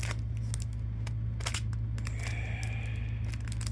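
Handling noise of small metal survival items and their packaging: scattered clicks and light rattles over a steady low hum, with a faint high squeak about halfway through.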